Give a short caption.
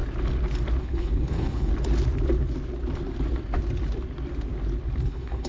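Mountain bike riding along a dirt trail: a steady low rumble of tyres and frame on the camera mount, with scattered clicks and rattles.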